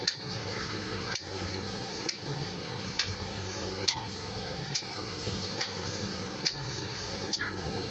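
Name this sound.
machine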